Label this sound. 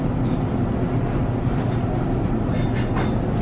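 swatch cards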